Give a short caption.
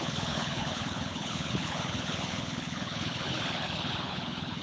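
Small waves washing onto a sandy beach, with wind rumbling on the microphone.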